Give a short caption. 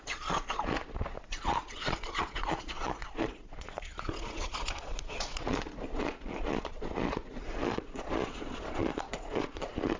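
Shaved ice being crunched and chewed, with a spoon scraping and scooping through the ice in a glass bowl: many quick crisp crunches and crackles in a row, without a pause.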